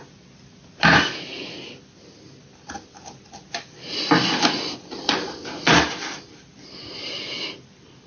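A steel ruler and a sheet of aluminium mesh handled on a wooden board while a marker pen marks a line: two sharp knocks, about half a second in and about five and a half seconds in, the first the loudest, with softer scraping and rustling between them and near the end.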